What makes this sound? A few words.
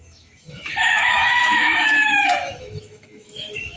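rooster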